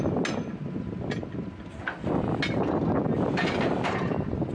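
Truck-mounted borewell drilling rig running steadily, with irregular sharp metallic knocks and clinks of casing pipe and tools being worked at the well head.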